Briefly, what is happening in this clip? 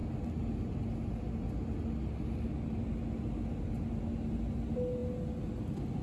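Airliner cabin noise on approach: a steady low roar of the jet engines and rushing air, with a constant low hum.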